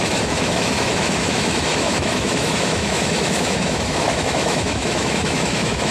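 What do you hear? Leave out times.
Train running at speed, heard from on board.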